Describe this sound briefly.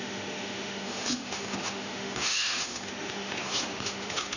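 Kitchen prep sounds: a knife tapping and scraping on a wooden cutting board among diced red onion.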